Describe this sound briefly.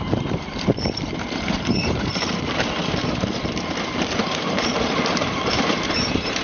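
Hard plastic wheels of children's ride-on toys, including a toy tractor, rolling and rumbling over a concrete driveway.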